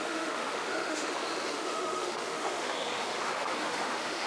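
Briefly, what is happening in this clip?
Woodland ambience: scattered short high calls of small birds and a few faint sharp taps over a steady, slightly wavering distant hum.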